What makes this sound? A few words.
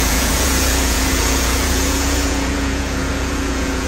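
snowblower engine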